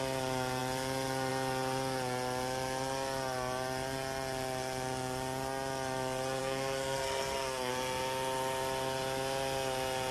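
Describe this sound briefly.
Stihl 070 two-stroke chainsaw ripping lengthwise through a log in a freehand milling cut.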